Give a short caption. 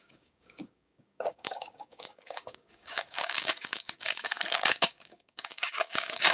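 Magic.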